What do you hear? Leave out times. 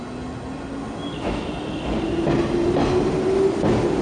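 JR West 105 series electric train pulling away from the platform. Its motor hum rises steadily in pitch as it gathers speed, with sharp clacks from the wheels on the track, coming in pairs, and the sound grows louder.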